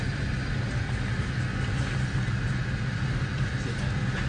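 Steady low hum inside the cabin of an Airbus A330-300 airliner, with a faint hiss of air above it, and a couple of faint ticks near the end.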